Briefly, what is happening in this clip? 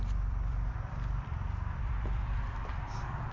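Subaru BRZ's flat-four engine running at low speed under steady road and cabin noise as the car pulls over to the roadside.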